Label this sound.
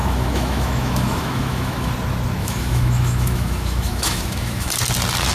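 bicycle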